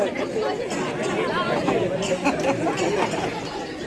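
Voices talking over one another: chatter.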